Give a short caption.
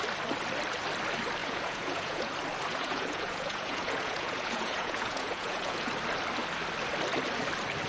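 Steady rush of water from a shallow, rocky river as a car drives slowly through it.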